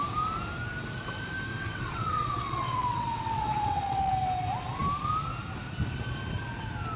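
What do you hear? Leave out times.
A siren wailing in slow cycles.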